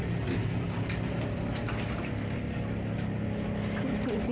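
A small engine running with a steady hum over a continuous hiss of heavy rain. A single knock about half a second in, and brief wavering voice-like sounds near the end.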